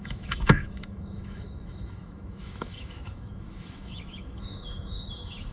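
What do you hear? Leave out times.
Riverside ambience: insects buzzing steadily.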